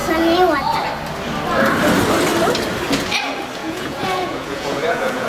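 Indistinct speech of people talking nearby, with no clear words.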